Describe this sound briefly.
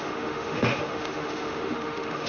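Kitchen knife slicing through thick deep-fried tofu and knocking on a plastic cutting board: a few light knocks.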